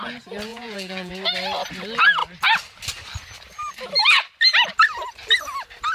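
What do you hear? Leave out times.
A litter of Labrador puppies whining and yelping in short, high-pitched cries that rise and fall and overlap.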